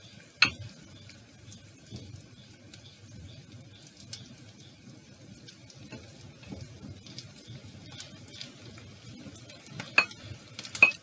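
Wooden spatula knocking and scraping cut bitter gourd off a plate into a clay pot, with a sharp knock about a second in and a cluster of clicks near the end, over a faint sizzle of onions and curry leaves frying in coconut oil.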